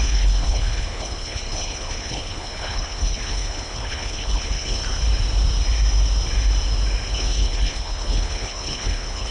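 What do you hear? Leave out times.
Tropical forest insects calling in several steady high-pitched layers.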